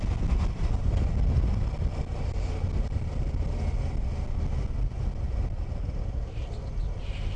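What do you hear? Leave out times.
Cruiser motorcycle's engine running steadily while riding, with a haze of wind and road noise over it.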